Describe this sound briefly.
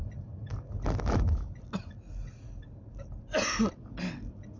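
Steady low rumble of a car's engine and road noise inside the cabin while driving.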